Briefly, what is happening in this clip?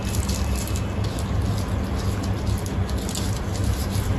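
Gloved fingers patting and rubbing wet spice paste onto the skin of a whole fish: faint, irregular soft pats and squishes.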